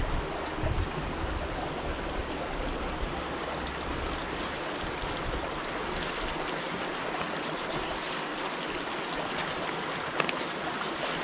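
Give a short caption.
Steady rush of flowing river water.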